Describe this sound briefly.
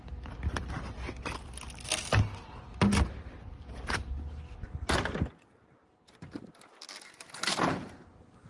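Timber beams of a wooden swing set being knocked apart: irregular heavy blows on the wood, with cracking and splintering as the beams break.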